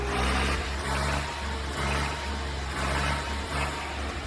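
Swaraj 855 FE tractor's three-cylinder diesel engine running hard under heavy load, its note swelling and easing about once a second; the thick black exhaust smoke marks it as working near full throttle.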